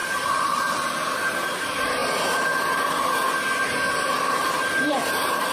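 Handheld hair dryer running steadily while blow-drying hair: a constant whine over the rush of air.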